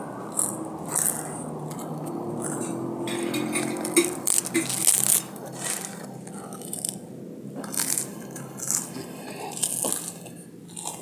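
Puffed rice cakes being bitten and chewed close to the microphone: a string of crisp, dry crunches, loudest in a quick cluster about four and a half seconds in, then lighter crunches every second or so.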